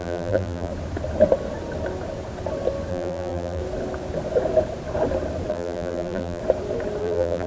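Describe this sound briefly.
Sound picked up underwater by a camera held just below the surface: a steady muffled hum with faint held tones that shift in pitch now and then, and scattered sharp clicks and crackles.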